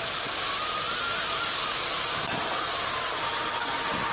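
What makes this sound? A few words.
frying food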